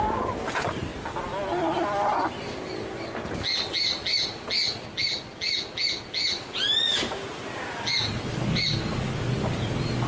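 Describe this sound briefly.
Hens clucking softly.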